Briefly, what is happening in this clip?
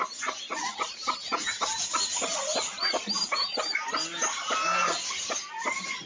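A cage full of baby chicks peeping continuously in many overlapping high chirps, with lower, longer calls now and then.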